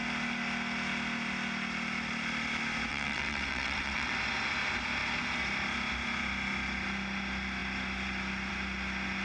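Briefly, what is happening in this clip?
Onboard sound of a Formula Vee race car's air-cooled Volkswagen flat-four engine running hard down a straight, its pitch holding nearly steady with only slow small changes, with wind buffeting the microphone underneath.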